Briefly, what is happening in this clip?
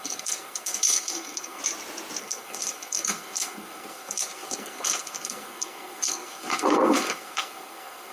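Hand work with a screwdriver on an electrical wall outlet: scattered small metal clicks, scrapes and rattles as the screws are turned and the outlet and wires are handled.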